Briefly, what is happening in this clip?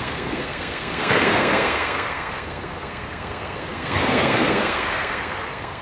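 Waves breaking and washing on a pebble beach.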